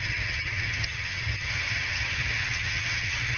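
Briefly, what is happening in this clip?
Go-kart engine running at speed, heard from the onboard camera, under a steady hiss of spray and wind and a scattered crackle of raindrops hitting the camera.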